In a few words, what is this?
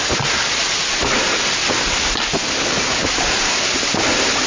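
footsteps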